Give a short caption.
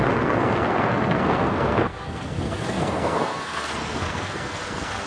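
Skis scraping over packed snow.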